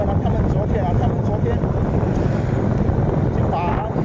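Heavy wind buffeting the phone's microphone while moving along a road, over a low vehicle rumble.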